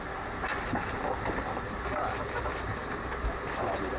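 Motor cruiser's engine running with a steady low rumble, with scattered sharp clicks and knocks over it.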